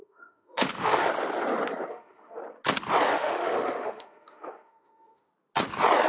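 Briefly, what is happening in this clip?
Repeated gunshots from hunting guns: single shots and quick runs of shots, each trailing off in an echo across the hills.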